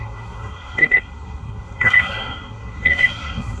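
Nissan Leaf door chime sounding: short bursts of two or three quick, high beeps, repeating about once a second. It is the car's open-door warning.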